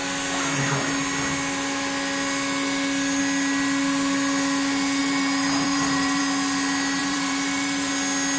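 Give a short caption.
CNC router running with nothing to cut: the spindle, run at 20,000 rpm, gives a steady hum, and the axis motors whine up and down in pitch each time the gantry speeds up and slows down.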